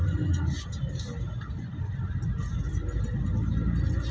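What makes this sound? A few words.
vehicle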